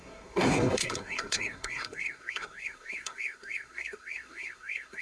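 A box van bumps into a parked car with a loud thud and a few knocks, setting off a car alarm: a siren that sweeps up and down about three times a second, starting about a second after the impact.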